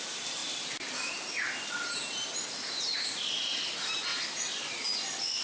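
Water sizzling and spattering on hot oil and browned onions in an Instant Pot's stainless steel inner pot as it is deglazed, starting about half a second in: a hiss with many short high squeals and crackles, busiest near the end.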